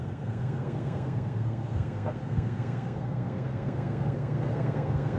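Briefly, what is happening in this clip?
Dodge Ram Power Wagon pickup's 5.7-litre Hemi V8 running under load as the truck crawls up a slickrock ledge.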